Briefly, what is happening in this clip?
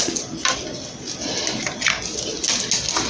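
Cardboard box and its packaging insert being handled by hand: scattered light clicks and taps, about eight of them, with soft rustling in between.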